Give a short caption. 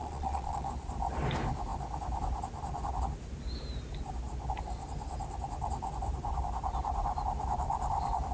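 Graphite pencil scratching faintly on drawing paper as it draws an eye.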